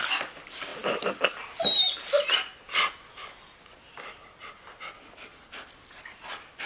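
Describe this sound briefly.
A German shepherd licking into another dog's open mouth.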